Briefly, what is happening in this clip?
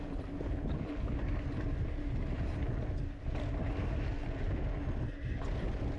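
Mountain bike rolling down a dirt trail: tyre rumble over packed dirt and dry leaves, rattles and clicks from the bike, and wind on the microphone, with a steady low hum underneath.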